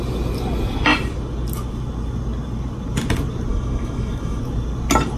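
Knife and fork clinking and scraping on a plate as steak is cut, a few short sharp clicks with the loudest a little over half a second in, over a steady low hum.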